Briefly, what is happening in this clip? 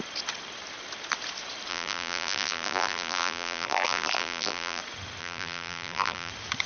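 Rustling in dry grass and leaf litter with scattered sharp clicks, like footsteps and handling.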